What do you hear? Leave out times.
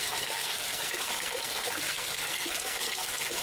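A small creek trickling and splashing over a low cascade in a steady babble, with frequent small plops.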